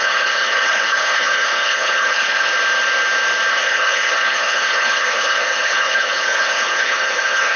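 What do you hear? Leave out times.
Handheld embossing heat gun running steadily, a fan's rush with a thin high whine, as it melts ultra thick embossing enamel.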